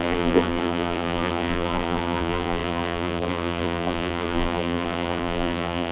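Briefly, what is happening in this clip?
Shallow rocky forest stream running and splashing steadily over stones and small cascades.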